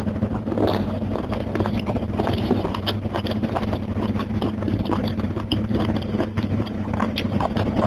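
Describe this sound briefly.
Close-up eating sounds: wet chewing and crunching of crisp fried fish and raw vegetables such as water spinach stalks, with many small mouth and finger clicks, over a steady low hum.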